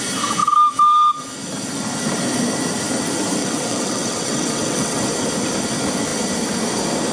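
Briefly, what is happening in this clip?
Miniature live-steam locomotive running along its track with a steady hiss of steam and the run of its wheels on the rails.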